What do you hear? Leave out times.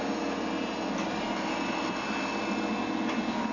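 Rockford 24-inch hydraulic shaper running steadily, its ram stroking back and forth over a cast-iron milling vise body as it planes the surface flat.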